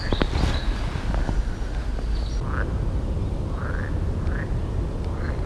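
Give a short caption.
Frogs croaking at a pond.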